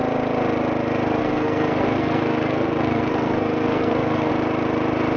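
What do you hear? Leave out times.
12 hp Bolens lawn tractor engine running steadily, loud and close.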